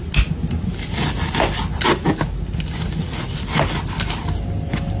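Knife chopping turkey breast on a cutting board: four sharp knocks spread over a few seconds, the first the loudest.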